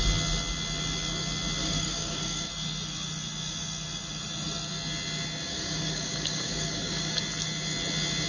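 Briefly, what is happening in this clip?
Small circulation pump and tabletop ultrasonic cleaners running together.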